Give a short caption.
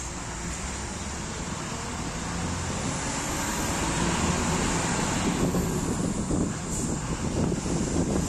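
Wind and road noise of a moving non-AC sleeper bus, heard at its side window.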